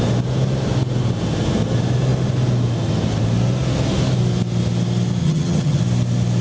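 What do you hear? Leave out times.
Cessna 206 single-engine plane heard from inside the cabin: the six-cylinder piston engine and propeller drone steadily.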